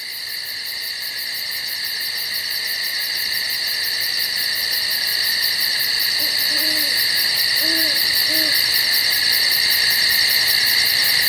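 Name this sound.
night insects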